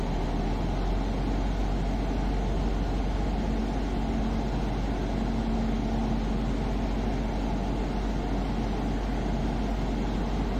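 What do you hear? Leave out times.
Engine and road noise heard from inside the cab of a heavy vehicle under way.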